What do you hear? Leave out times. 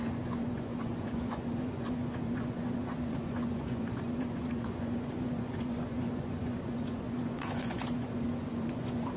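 Close-up eating of a large homemade chocolate-and-raisin cookie, crisp outside and moist inside.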